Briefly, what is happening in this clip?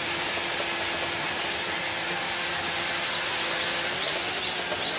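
Large sawmill band saw ripping a log into planks: a steady rasping cut with a whining tone that dips briefly now and then as the blade takes the load.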